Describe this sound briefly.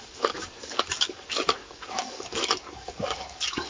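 Close-miked eating sounds: chewing with irregular small clicks and wet mouth noises, and a wooden spoon scooping thick pork blood stew from a ceramic bowl.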